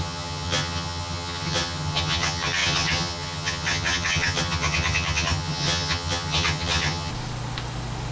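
Computer keyboard being typed on, the keys clicking in quick irregular bursts with short pauses between them.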